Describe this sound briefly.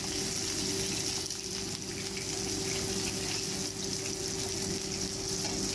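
Chicken keema kababs sizzling in a few spoonfuls of oil in a nonstick frying pan over a low flame: a steady frying hiss.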